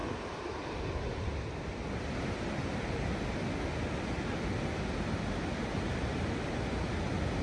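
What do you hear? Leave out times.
Steady rush of the Rhine Falls' white water pouring over the rocks and rapids, with wind buffeting the microphone.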